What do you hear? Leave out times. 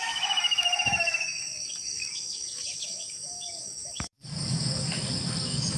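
A steady high insect chorus, crickets or similar, with scattered bird chirps over it.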